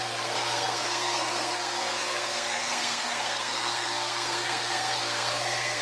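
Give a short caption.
Spray gun of a Powermix Alpha gypsum plastering machine hissing steadily as compressed air sprays plaster onto a wall, with a steady low hum from the machine underneath.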